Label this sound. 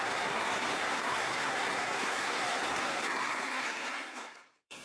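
applause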